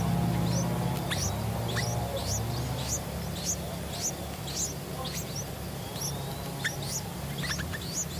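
Yellow-vented bulbul nestlings begging at the nest: a steady run of short, high, thin cheeps, two or three a second, over a low hum.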